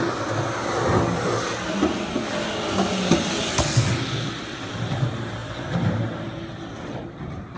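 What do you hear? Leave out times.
Skateboard wheels rolling on concrete, getting louder as the board nears.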